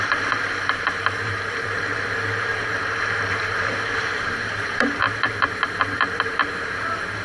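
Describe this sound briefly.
Off-road Jeep's engine running steadily at low speed, with two quick runs of sharp clicks.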